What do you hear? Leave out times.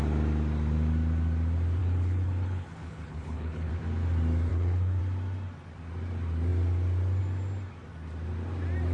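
Western Star truck's diesel engine pulling through a run of gear changes.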